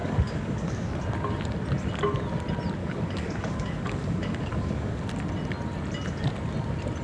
Port de Merrien, Moëlan-sur-Mer, France - Le port un matin en septembre.
Un matin dans le Finistère sud.